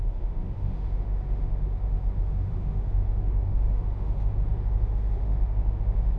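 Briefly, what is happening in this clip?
A car driving.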